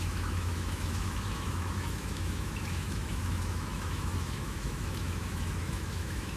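Steady rain falling on the water of a swimming pool and the surrounding wet concrete deck: a dense, even hiss of drops with a steady low rumble underneath.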